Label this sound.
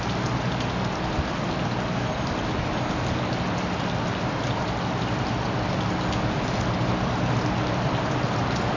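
rain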